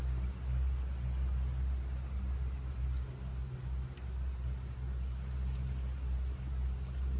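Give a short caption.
Tour boat's motor running steadily, a low drone with a rumble beneath it.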